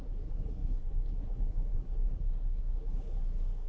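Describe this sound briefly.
Car driving slowly, heard from inside the cabin.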